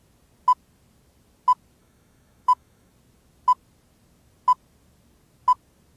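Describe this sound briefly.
Countdown-leader beeps.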